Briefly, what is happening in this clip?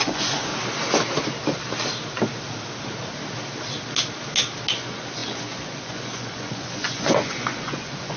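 Paper bag crinkling and rustling as a kitten paws at it and climbs inside.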